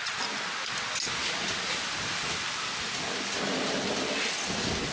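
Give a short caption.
Breaded chicken breasts shallow-frying in a layer of oil on a hot gas griddle: a steady sizzle with scattered pops and crackles.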